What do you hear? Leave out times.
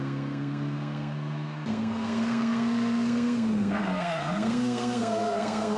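Several hill-climb race car engines heard one after another, each running at high revs, climbing in pitch through the gears and dropping sharply on lift-off and downshifts.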